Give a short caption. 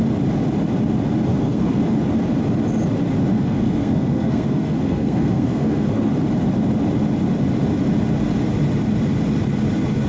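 Airliner cabin noise on approach: the steady drone of the engines and rushing air, a deep even rumble with faint steady whining tones above it.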